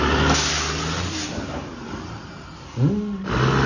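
Semi truck's diesel engine running as the tractor-trailer pulls forward, with a burst of hiss about half a second in. Near the end the sound cuts off abruptly and a different engine sound starts.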